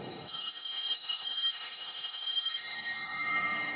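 Altar bells (sanctus bells) shaken at the elevation of the consecrated bread: a bright multi-toned ringing with a rapid shimmer that starts suddenly about half a second in, holds for nearly three seconds, then dies away.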